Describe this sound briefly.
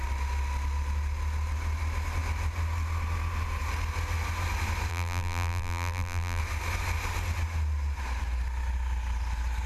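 Go-kart heard from its own onboard camera while lapping at speed: a heavy, steady low rumble with a whine that climbs and falls with speed.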